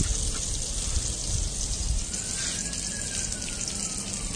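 Food frying in hot oil off to the side: a steady sizzle with fine crackles.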